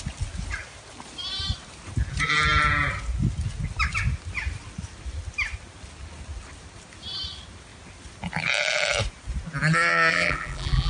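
Zwartbles ewes and lambs bleating: a string of quavering bleats, the lambs' high and thin, the ewes' deeper. The two loudest come close together near the end.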